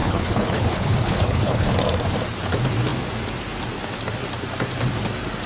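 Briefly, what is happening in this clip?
Saab car's engine heard from inside the cabin over steady road hiss.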